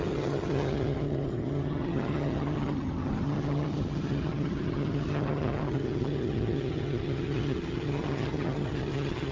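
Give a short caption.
Pitbike's single-cylinder engine revving hard through the gears, its pitch climbing and dropping again and again with the throttle and gear changes. Wind buffets the onboard microphone.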